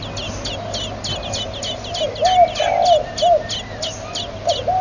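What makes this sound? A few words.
nestling birds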